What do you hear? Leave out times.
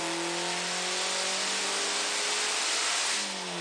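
Dodge Neon SRT-4's turbocharged 2.4-litre four-cylinder engine at full throttle on a chassis dyno.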